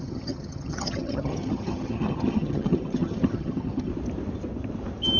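Water sloshing and trickling, with scattered knocks and splashes. A short, high, steady beep sounds a little after four and a half seconds in.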